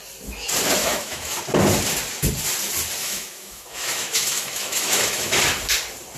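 Hands rummaging through a cardboard box of packages, with rustling of paper and wrapping and one sharp thump about one and a half seconds in.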